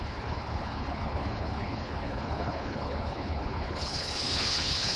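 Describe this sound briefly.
Stationary EN57AL electric multiple unit humming steadily at the platform.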